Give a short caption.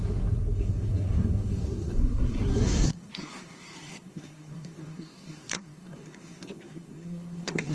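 Outdoor sound on a bass boat's bow.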